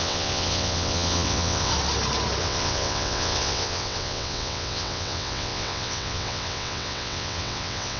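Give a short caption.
Road traffic on a wet, slushy street: engines running and tyres hissing on the wet surface as cars and trucks pass.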